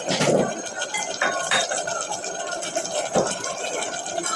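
Tomato sauce with diced sausage simmering in an aluminium pot, a steady soft bubbling hiss, with a few light clicks and knocks as the plastic spoon moves in the pot.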